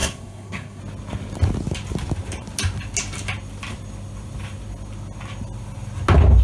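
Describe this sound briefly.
A cat pawing at wooden under-sink cabinet doors, trying to open them: a few light taps and scratchy scrapes.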